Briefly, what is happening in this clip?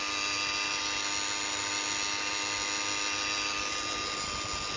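Motorized bicycle's small engine running steadily at cruising speed, holding one pitch.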